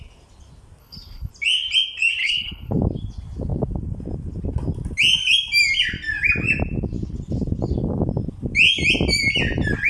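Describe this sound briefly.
Cockatiel calling in short falling whistled chirps, in four bouts of one to several notes.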